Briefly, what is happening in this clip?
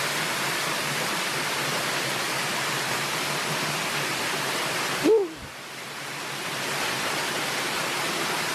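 Small waterfall cascading over granite boulders into a pool: a steady rush of falling water.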